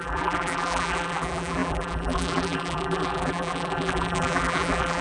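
Road traffic on an overpass: a steady low rumble, with the whoosh of passing vehicles swelling and fading.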